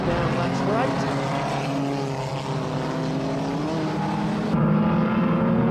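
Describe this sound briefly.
A pack of pre-1975 classic banger race cars running together, several engines revving up and down at once with scattered sharp knocks.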